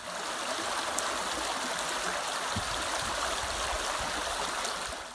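Shallow forest stream flowing steadily over stones, an even rushing of water that fades out near the end.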